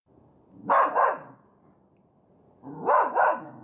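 Miniature schnauzer barking: two quick double barks about two seconds apart, the second pair trailing off into a fainter drawn-out sound.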